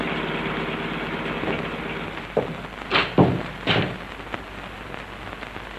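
Hissy 1940s film soundtrack: a steady low held tone fades out about two seconds in. A few sharp knocks follow around three seconds in, then only hiss.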